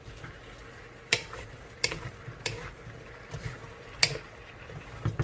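Wooden spatula stirring chayote and bottle gourd (upo) pieces in an aluminium wok, with a few sharp knocks of the spatula against the pan.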